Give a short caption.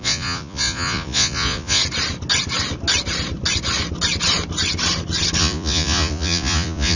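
A long steel hand file scraping back and forth across a hand-forged steel knife blade clamped in a wooden jig, shaping the blade, in quick, even, repeated strokes.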